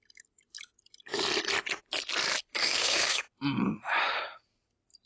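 Hands squishing and stirring partly grown, still shrivelled water beads (Brainbows) in a bucket held close to the microphone. It starts with a few faint clicks, then comes a run of loud wet crunching and scraping from about one and a half seconds in to three and a half seconds, and two shorter bursts after that.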